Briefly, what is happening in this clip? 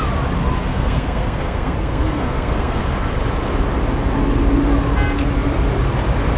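Street traffic noise: a steady rumble of cars driving past on the road.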